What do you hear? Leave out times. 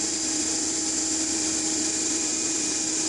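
Motor-alternator set (DC shunt motor coupled to an alternator) running at steady speed while the alternator generates: a constant machine whine over an even rushing noise, with no change in speed.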